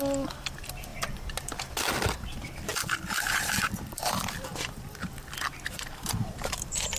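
Crisp fried fuchka (pani puri) shells being cracked open with the thumb: a scattered series of sharp crackling snaps, the loudest about one and a half, two and a half and three seconds in.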